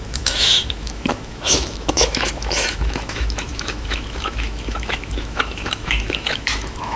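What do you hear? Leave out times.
Close-miked wet chewing and mouth clicks of someone eating spicy chewy noodles in broth with pig's feet.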